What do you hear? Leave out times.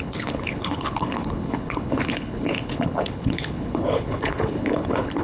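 Close-miked chewing and biting of kyoho grape jelly balls: squishy, wet bites and mouth sounds with many irregular small clicks and smacks throughout.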